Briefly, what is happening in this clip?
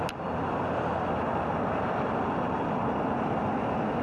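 Articulated lorry's diesel engine running at low speed as the lorry manoeuvres slowly through a tight junction, with steady street traffic noise.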